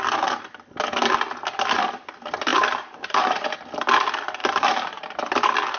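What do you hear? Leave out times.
Peterson 300 Norma Mag brass cases tumbling and clinking against each other inside the basket of a hand-cranked Frankford Arsenal rotary media separator, which is sifting out corn cob cleaning media.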